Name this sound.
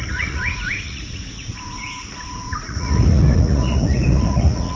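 birds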